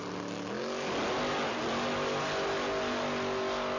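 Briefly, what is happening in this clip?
Outlaw Anglia drag cars' V8 engines revving loudly, the pitch rising and falling. After a sudden cut there is a quieter, rougher stretch of engine and tyre noise during the smoky burnout.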